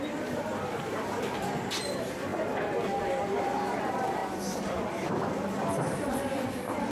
La Cancha, Cochabamba, Bolivia - La Cancha mercado / La Cancha market
La Cancha is a huge maze market in Cochabamba, and is notorious for pickpockets. This track was recorded discretely with 2 Rode Lavaliers stuck under either side of my shirt collar, going into a Zoom H4n I had strapped to my waist under my shirt.
I wasn't able to monitor while recording as this would have given the game away, so I'm pleased nothing clipped and there wasn't more clothing rustle.
4 April, ~14:00